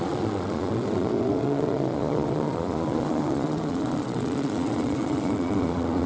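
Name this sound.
crossing bell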